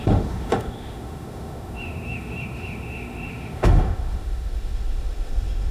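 Mercedes Sprinter van doors shutting: two sharp knocks near the start, then a steady high beep for about two seconds, then a heavy door slam. A low engine rumble starts straight after the slam and keeps running.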